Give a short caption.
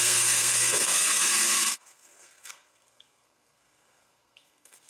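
A power saw running and cutting wood, with a steady motor hum under the cutting noise.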